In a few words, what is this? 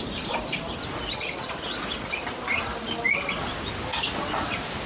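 chicken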